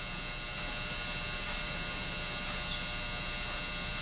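Steady electrical mains hum with faint hiss, and one faint click about a third of the way in from a small screwdriver turning a sight-rail screw.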